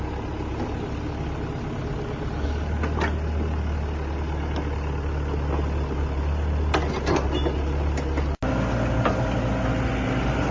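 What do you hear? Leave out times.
Sany SY55C mini excavator's diesel engine running under hydraulic load while digging and dumping soil, its note rising and falling with the work.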